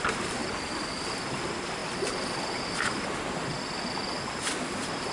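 Insects trilling steadily with a high, on-and-off chirr, and two short scraping knocks, about a third of a second in and about three seconds in, as a blade digs into soil.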